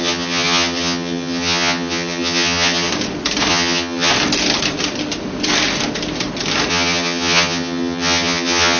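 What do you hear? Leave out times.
Plastic puzzle cube, Rubik's type, turned fast in the hands.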